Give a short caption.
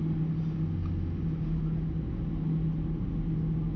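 Airbus A320-214's CFM56 jet engines at taxi power, heard inside the cabin beside the wing as a steady low rumble with a steady hum.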